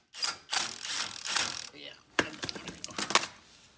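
Milwaukee cordless impact wrench hammering a bolt up into the truck's frame in several short bursts. The bolt is the wrong one and is going in cross-threaded.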